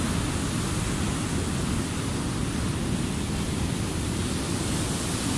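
Steady rush of ocean surf breaking on a sandy beach, mixed with wind on the microphone.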